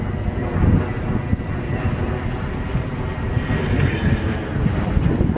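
An engine running steadily, an even droning hum with many overtones, with gusty rumble on the microphone underneath.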